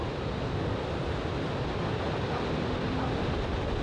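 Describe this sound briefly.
Ocean surf from a typhoon swell breaking and washing on a sandy beach, a steady rushing noise, with wind buffeting the microphone in low gusts.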